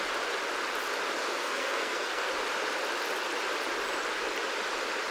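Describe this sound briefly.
Wide river flowing: a steady, even rush of moving water.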